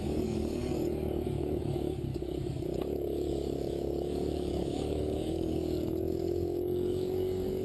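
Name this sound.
dirt bike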